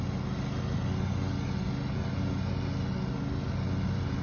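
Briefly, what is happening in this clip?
Riding lawn mower engine running steadily with its blades cutting through tall meadow grass, a slow regular throb in its low hum.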